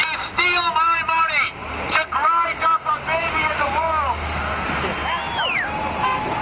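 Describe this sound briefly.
Road traffic passing close by, car engines and tyres rumbling, under a man's voice shouting through a megaphone.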